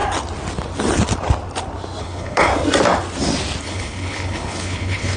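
Instant noodles being slurped and chewed, with chopsticks tapping and clinking on the bowls; the loudest slurps come about a second and a half and two and a half seconds in.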